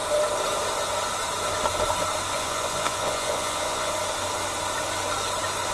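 Steady underwater hiss with a low hum and a few faint clicks, picked up by a camera submerged in a pond.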